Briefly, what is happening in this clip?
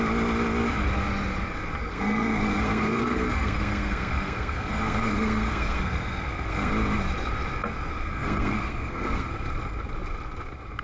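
Honda TRX300EX sport quad's single-cylinder four-stroke engine, ridden along a dirt trail, revving up and falling back again and again as the throttle is worked.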